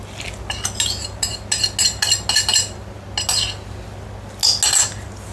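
Spoon and ceramic bowl clinking and tapping against a stainless-steel mixing bowl as dissolved yeast is poured and scraped onto flour: a quick run of light clinks in the middle, then two louder clinks about four and a half seconds in.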